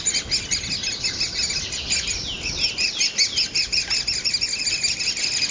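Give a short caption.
Great spotted woodpecker nestlings begging from inside the nest hole: a continuous, high-pitched chatter of rapid calls that never pauses.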